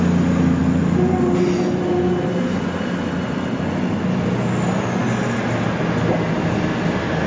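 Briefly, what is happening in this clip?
Train running along the track, a steady rumble of wheels on rails.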